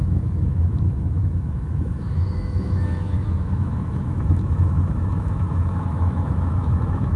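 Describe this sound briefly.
Car engine and road rumble heard from inside the cabin while driving along a city street.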